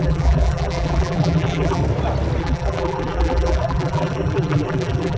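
Fishing boat's engine running with a steady low hum, with wind noise on the microphone over it.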